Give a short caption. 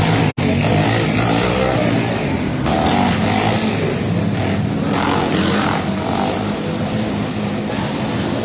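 Loud city street traffic: motor vehicle engines, including a motorcycle, running and revving, over indistinct voices.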